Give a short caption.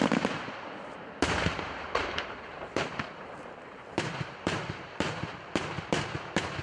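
Daytime aerial firework shells bursting overhead in a string of sharp bangs. A few separate reports come first.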